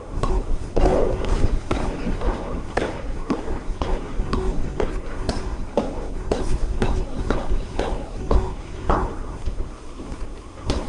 Sound effects > Human sounds and actions
Descent of the stairs in the library of the Faculty of Arts and Humanities at the University of Porto. The recording was made using a Tascam DR-40X recorder